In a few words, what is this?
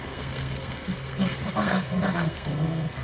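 puppy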